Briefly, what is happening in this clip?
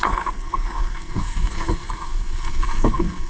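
Water splashing and dripping as a wet gill net is pulled hand over hand out of the sea into a small outrigger boat, with a few light knocks. A steady low wind rumble on the microphone runs underneath.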